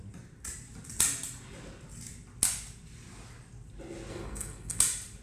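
Fish scaler scraping the scales off a whole fish: four sharp, hissing scrape strokes, two close together about half a second in, one about two and a half seconds in and a loud one near the end.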